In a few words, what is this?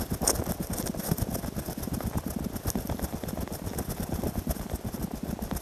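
footsteps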